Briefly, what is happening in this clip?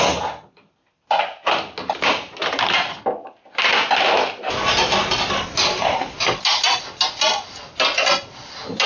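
Hand work on a stripped car body: a few separate sharp clacks.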